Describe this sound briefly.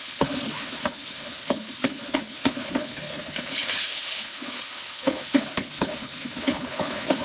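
Onions, tomatoes and green chillies sizzling in a large metal pot while a long perforated metal ladle stirs them.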